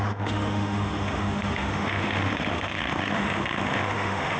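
Single-engine propeller plane, a Socata TB-20, droning steadily overhead with a low, even tone. A scatter of short high ticks runs through the second half.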